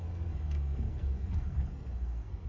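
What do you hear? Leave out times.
Low, steady rumble of a car's engine and tyres heard from inside the cabin while driving.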